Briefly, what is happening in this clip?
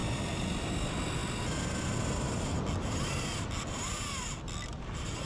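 Wind and surf.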